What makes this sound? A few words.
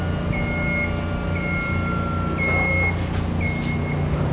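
scissor lift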